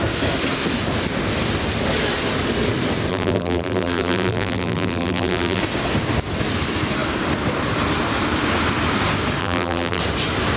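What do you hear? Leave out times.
Freight train cars rolling past at close range: a steady, loud rumble of steel wheels on the rails, with scattered clicks as the wheels pass over rail joints.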